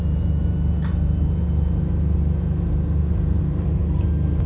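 Twin DMH17H diesel engines of a KiHa 52 railcar running, a steady low rumble heard inside the passenger cabin, with a light click about a second in.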